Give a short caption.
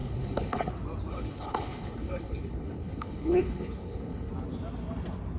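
Pickleball paddles hitting a plastic ball and the ball bouncing on the hard court: about a dozen sharp pops at irregular intervals.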